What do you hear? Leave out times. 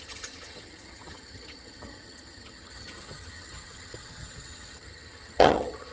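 Water running and splashing.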